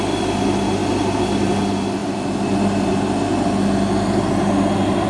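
Bench polishing motor running with a steady hum, its buffing wheel spinning; the sound cuts off suddenly near the end.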